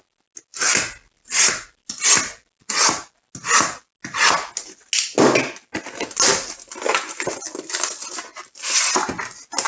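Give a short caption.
Plastic shrink wrap on trading-card boxes being slit with a blade and torn off.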